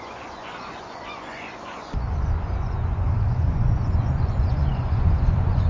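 Waterfowl calling over quiet morning ambience. About two seconds in the sound changes abruptly to a louder steady low rumble, with faint bird chirps above it.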